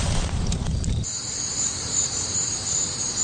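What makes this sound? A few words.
crickets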